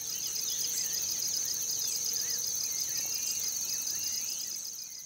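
A steady, high-pitched chorus of trilling insects, with scattered short chirps over it, fading out near the end.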